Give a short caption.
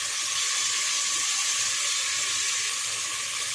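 Mutton pieces frying in oil in a pressure cooker pot, a steady sizzle throughout.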